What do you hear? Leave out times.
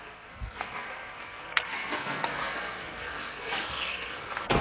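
Ice hockey play: skate blades scraping and carving the ice in a steady hiss.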